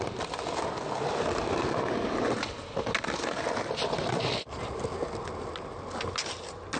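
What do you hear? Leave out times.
Skateboard sounds from several clips in a row: urethane wheels rolling on concrete, sharp pops and landings, and the board and trucks scraping along ledges and curbs.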